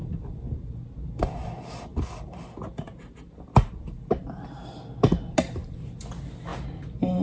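Handling noise from a phone camera being moved and set down on a kitchen counter: scattered light clicks and knocks with faint rustling, one sharper knock about halfway through. A brief hum near the end.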